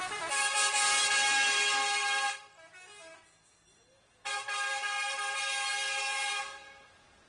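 Road tourist train's horn blowing two long, multi-tone chord blasts: the first runs on to about two and a half seconds in, and the second starts near the middle and lasts about two seconds. Low street and engine noise fills the gap between them and the end.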